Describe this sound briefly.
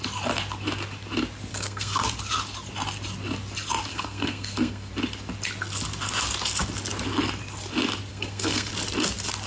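A person biting and chewing crumbly white ice close to the microphone: a dense, steady run of crisp crunches throughout.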